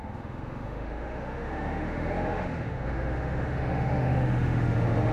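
Honda CRF300L's single-cylinder four-stroke engine accelerating from a standstill, revving up, dropping in pitch at one upshift about two and a half seconds in, then climbing again in the next gear.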